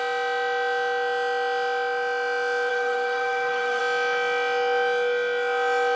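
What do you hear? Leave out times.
Decot Red Arrow Model 12 mechanical outdoor warning siren sounding its steady alert signal during a test: a loud, held tone made of several pitches at once, with no rise or fall in pitch.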